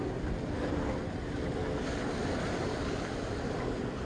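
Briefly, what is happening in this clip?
Small ocean surf washing up on a sandy beach, with wind buffeting the microphone.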